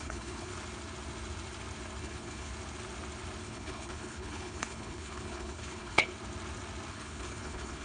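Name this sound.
machine hum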